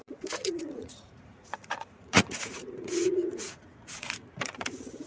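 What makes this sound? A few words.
pigeon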